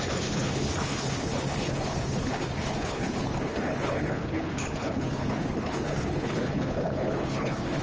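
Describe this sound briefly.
Milk poured into a hot butter-and-flour roux in a steel pot.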